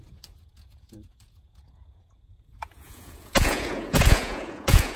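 Three shotgun shots in quick succession, about two-thirds of a second apart, starting about three and a half seconds in, each trailing off in a short echo. Hunters are firing at wood ducks coming in to land.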